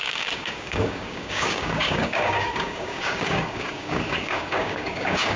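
Caged zebra finches calling, many short chirps at irregular intervals, with some light rustling.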